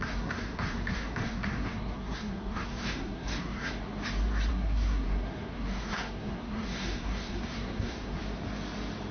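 Hands patting and pressing pizza dough on a floured stone counter, a quick run of soft pats at about three to four a second, then the dough being lifted, stretched and slapped back down with rubbing, sliding swishes.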